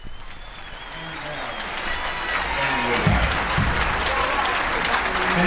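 Live audience applauding, many hands clapping, with a man's voice talking over the clapping.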